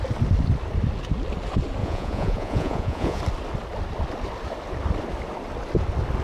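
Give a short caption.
Small sea waves washing and splashing against shoreline rocks.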